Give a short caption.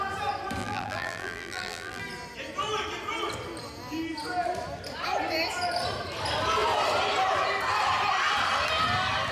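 Basketball dribbling on a hardwood gym floor amid players' and spectators' voices echoing in the gym.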